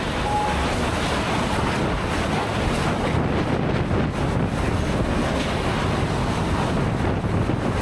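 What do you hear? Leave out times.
Hurricane-force wind and driving rain, a loud, steady rush with heavy wind buffeting on the microphone.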